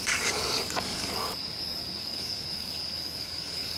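Insects chirring in the grass on an autumn night, one steady high-pitched trill throughout. A couple of light clicks and a short rustle in the first second and a half.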